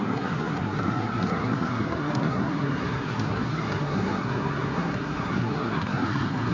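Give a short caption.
Propeller aircraft engines running steadily on the airfield, heard as a continuous drone.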